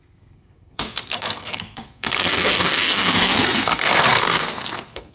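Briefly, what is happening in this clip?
Vinyl wrap film crackling and crinkling as it is peeled off its backing, stretched and worked onto a pickup's body panels, in several loud bursts separated by pauses.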